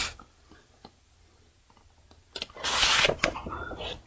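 Handling noise while paperback manga and the camera are moved. A brief rustle comes at the start and a longer rustle about three seconds in, with faint clicks in the quiet between.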